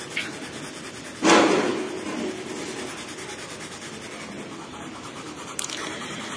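A colored pencil shading back and forth on a workbook's paper page: soft, scratchy rubbing strokes, louder for about a second some a second in.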